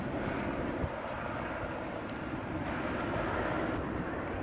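Helicopter flying over, a steady engine and rotor drone. Near the end a police car siren starts up, rising in pitch.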